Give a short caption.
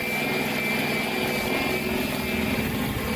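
Electric angle grinder with a sanding disc running against bare steel of a van's front bumper, sanding it down before rust-proofing and paint. A steady high-pitched whine over a grinding rasp.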